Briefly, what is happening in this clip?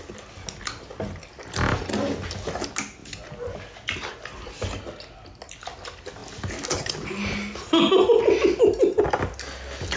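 Two people eating soupy food with their hands: wet chewing, slurping and lip-smacking, with finger and plate clicks.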